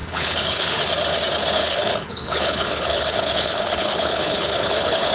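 RC scale crawler's electric motor and gear drivetrain whining steadily under throttle as the truck strains over a log, hung up on its skid plate. The whine drops out briefly about two seconds in, then picks up again.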